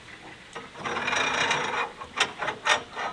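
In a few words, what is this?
smokehouse door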